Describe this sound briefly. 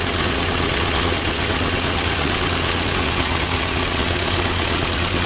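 1948 Ford 8N tractor's four-cylinder flathead engine idling steadily, running smoothly on its freshly cleaned carburetor.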